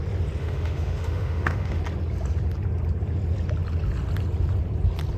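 Wind noise on the microphone at a river shore, a steady low rumble, with small waves lapping and faint scattered ticks of water.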